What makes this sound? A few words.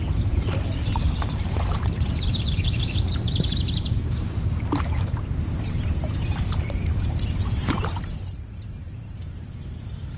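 bird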